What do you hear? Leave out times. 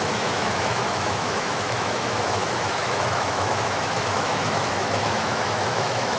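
Model trains running on the layout's track.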